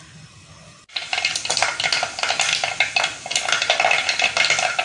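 Mustard and fenugreek seeds spluttering in hot oil in a clay pot: dense, irregular crackling and popping that starts about a second in. The seeds bursting is the sign that the tempering oil is hot and ready for the onions to go in.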